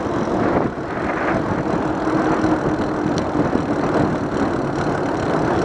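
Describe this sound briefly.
Riding noise picked up by a bicycle-mounted camera: a steady rush of wind and road noise.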